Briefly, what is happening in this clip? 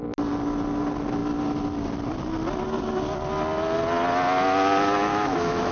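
Motorcycle with an SC Project exhaust running under way, recorded close to the exhaust. The engine holds a steady note.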